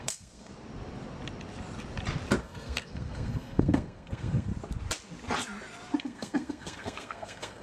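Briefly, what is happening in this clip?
Wind buffeting the microphone while a person runs.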